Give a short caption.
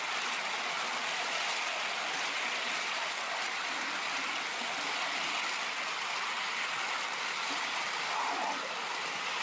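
3½-inch gauge live steam model of a BR Standard Class 9F 2-10-0 running along its track: a steady hiss and clatter of steam and wheels on the rails.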